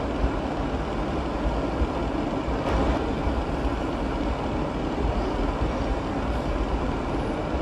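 Chef's knife slicing a carrot into julienne on a plastic cutting board, soft taps over a steady low rumble and hiss of background machinery.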